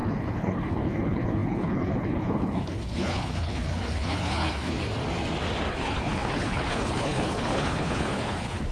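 Road and wind noise of a car running down a drag strip at speed, then, about two and a half seconds in, a Fox-body Ford Mustang on drag radials launching hard off the start line at full throttle.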